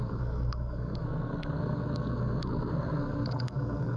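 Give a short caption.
Boat engine running steadily, heard through the water, with scattered sharp clicks over the drone.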